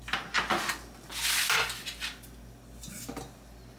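A spatula scraping and clanking against a stainless steel mixing bowl in a few short bursts; the loudest comes a little before halfway.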